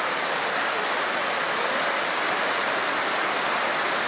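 A packed football stadium crowd applauding steadily in a sustained standing ovation.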